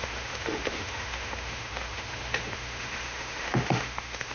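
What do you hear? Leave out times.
Sweet potato leaves and onion sizzling as they sauté in a frying pan, a steady hiss with a low hum underneath.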